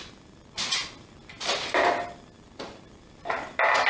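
Bessey Revo parallel clamps being loosened and slid off a dried glue-up: a sharp click at the start, then a string of short scraping and clattering noises from the clamp heads and bars, about one a second.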